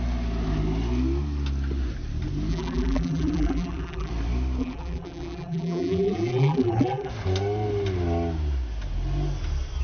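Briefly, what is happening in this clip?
Engine of a small off-road 4x4 revving up and down as it climbs over boulders.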